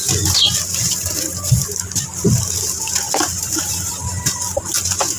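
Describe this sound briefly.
Soft lumps of red dirt crumbling and squishing in wet hands in a basin of water, with irregular gritty crackles, splashes and drips.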